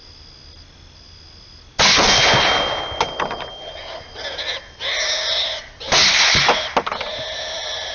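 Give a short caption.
Five 6.5 Grendel rifle shots.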